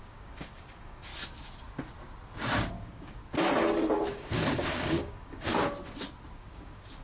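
A door being shut: a soft scrape about two and a half seconds in, then a sharp bang about three and a half seconds in with a short ringing tail, followed by two more knocks and rattles.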